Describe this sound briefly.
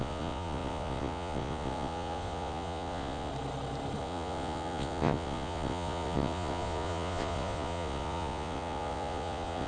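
Motorcycle engine running steadily at road speed with wind rushing past, heard from a camera mounted on the bike behind the windscreen. A few sharp knocks come through.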